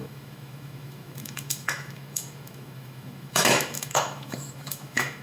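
Plastic squeeze bottle of mayonnaise being squeezed, giving a handful of short sharp pops and crackles as the sauce spurts out, the loudest about three and a half seconds in.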